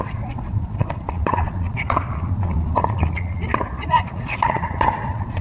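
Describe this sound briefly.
Pickleball rally.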